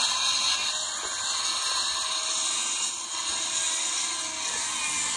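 Power saw starting abruptly about a third of half a second in and cutting steadily, a loud, high-pitched cutting noise that runs on without a break.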